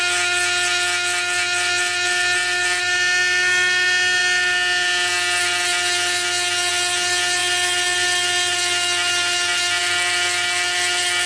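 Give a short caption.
Dremel-clone rotary tool running through a flexible extension shaft with a small grinding stone, giving a steady high whine as the stone is worked lightly over the teeth of a worm wheel to dress off machining marks.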